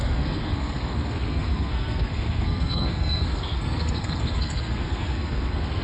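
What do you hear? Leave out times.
Outdoor ambience by a pond.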